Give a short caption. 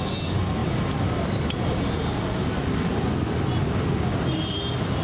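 Steady street traffic noise, a dense even hum of passing vehicles.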